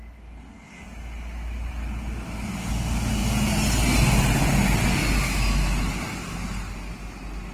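A vehicle passing close by. Its noise swells from about half a second in, peaks around three and a half to four and a half seconds in, then fades away.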